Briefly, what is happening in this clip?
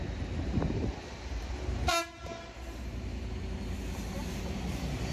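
Train running through a station.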